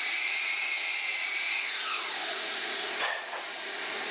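DeWalt miter saw motor whining at full speed, then released and spinning down with a steeply falling whine about one and a half seconds in. A single sharp knock about a second later, over steady machine noise.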